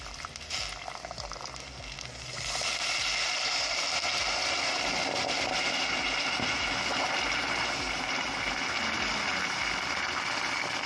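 Water pouring in a steady stream into a saucepan of sugar to make syrup; it comes in about two seconds in and runs steadily on.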